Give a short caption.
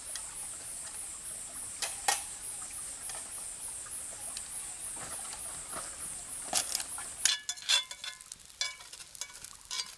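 Metal fork and spoon clinking and scraping against a cast-iron skillet and pot.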